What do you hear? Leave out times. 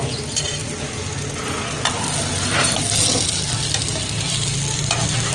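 Batter-coated tomato rings sizzling in hot oil in a frying pan, with a metal spatula clicking and scraping against the pan several times.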